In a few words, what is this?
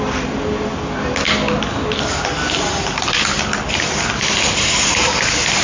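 spray can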